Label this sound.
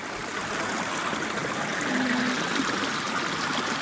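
stream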